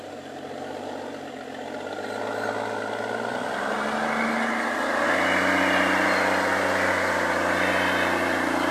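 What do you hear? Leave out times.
Heavy diesel engine of a loaded log truck labouring up a steep dirt grade, its pitch wavering under load.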